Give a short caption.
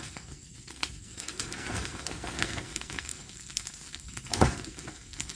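Rustling and crackling with scattered sharp knocks, a few louder than the rest: scrap building wood and dry debris being handled and moved.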